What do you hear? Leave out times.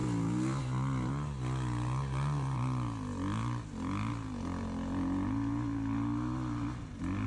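Enduro dirt bike engine revving hard and easing off again and again as it climbs under load, its pitch rising and falling with the throttle.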